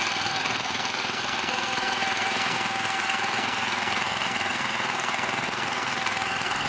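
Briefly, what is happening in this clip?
VST Shakti power tiller's single-cylinder diesel engine running steadily under load as its rotary tines churn the soil, with a constant whine over the engine noise.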